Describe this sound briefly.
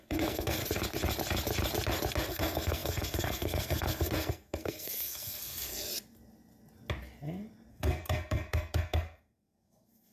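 Metal spoon beating thick pancake batter in a plastic mixing bowl.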